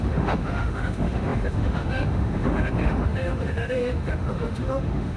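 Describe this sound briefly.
Strong wind buffeting the microphone on a moving motorcycle, a heavy, steady rumble, with a man talking over it.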